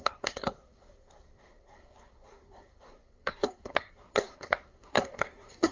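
Small plastic squeeze bottle of chili sauce squeezed and shaken upside down, sputtering and spurting sauce in short sharp bursts. There are a few bursts just after the start and a longer run in the second half.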